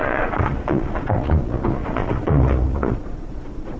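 A short rustle, then a handful of sharp knocks and thumps. The loudest comes about two and a half seconds in, with a low thud.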